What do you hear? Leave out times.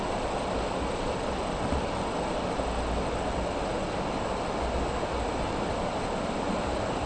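Shallow, fast-running river current rushing over rocks: a steady, even rushing without breaks.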